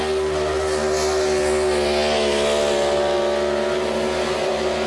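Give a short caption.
Modified Ford pulling truck's engine at full throttle dragging a weight-transfer sled.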